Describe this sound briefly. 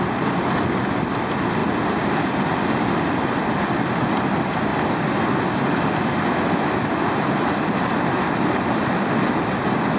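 Steady rush of water pouring over a weir and churning into white water below it.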